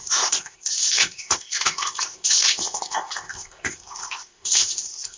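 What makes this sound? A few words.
water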